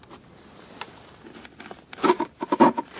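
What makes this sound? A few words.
wooden board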